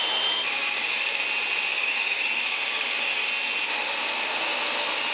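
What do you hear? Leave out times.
Benchtop table saw running and ripping a 2x pine board, a steady loud whine with noise from the blade.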